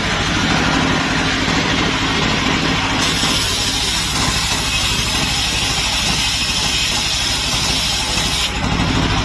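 Large engine-driven circular saw blade of a mobile sawmill table ripping a wooden plank lengthwise, over the engine's steady running. The cutting noise grows louder about three seconds in and drops back about nine seconds in.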